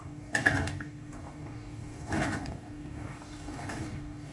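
Diced potato and other cut vegetables tipped into an empty stainless-steel pressure cooker, the pieces clattering against the metal base in a few short bursts: about half a second in, again just past two seconds, and more faintly near the end. A faint steady hum runs underneath.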